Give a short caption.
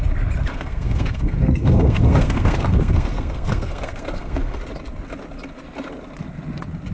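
Yamaha YZ85 85cc single-cylinder two-stroke dirt bike being ridden, its engine mixed with heavy wind buffeting on the microphone.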